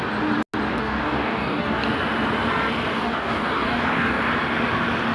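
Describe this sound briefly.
Steady road and engine noise of a car moving at speed, heard from inside the car, with a low drone.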